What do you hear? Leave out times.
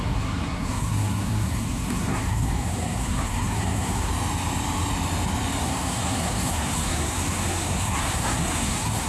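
Diesel engines of a Hyundai crawler excavator and other excavators running steadily under load while digging, with a few short rising and falling whines and a few faint knocks.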